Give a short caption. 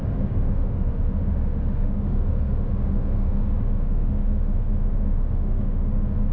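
Mercedes Actros truck of about 20 tonnes driving at steady speed.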